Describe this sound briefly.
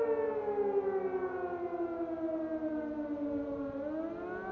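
Outdoor warning sirens sounding the wavering attack signal of a weekly test.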